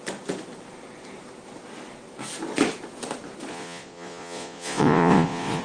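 Light knocks and bumps from a wooden chair and bare feet on gym mats, then, about four and a half seconds in, a loud wooden thud and brief scrape as the chair is set down on the wooden floor.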